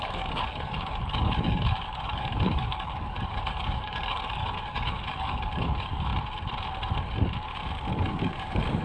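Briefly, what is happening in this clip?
Road bicycle ridden over rough, patched asphalt, heard from a camera on the rider: wind on the microphone and tyre rumble, with frequent knocks as the bike hits bumps.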